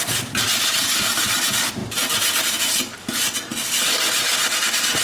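A steel-wool soap pad (Brillo pad) scrubbing an aluminium toy-car base plate with rapid back-and-forth strokes to rub off the dirt. The scrubbing comes in several short runs broken by brief pauses.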